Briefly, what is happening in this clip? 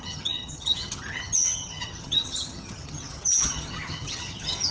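Small aviary finches calling.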